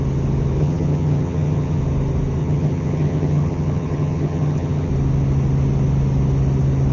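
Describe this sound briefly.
Helicopter in flight.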